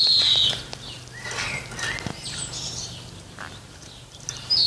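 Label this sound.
parrot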